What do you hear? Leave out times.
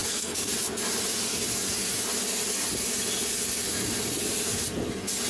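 Compressed-air paint spray gun hissing steadily.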